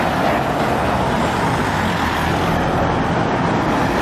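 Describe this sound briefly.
Steady hum of distant road traffic, an even rushing noise with no distinct events.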